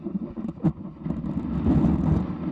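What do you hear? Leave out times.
Snowboard sliding and carving over packed snow.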